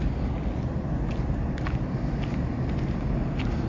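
Steady low rumble of outdoor background noise, with a few faint footsteps on asphalt.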